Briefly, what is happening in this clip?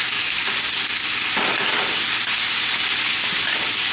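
Ground beef and chopped onion sizzling steadily in a pan over lowered heat.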